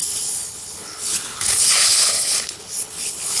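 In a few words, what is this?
rustling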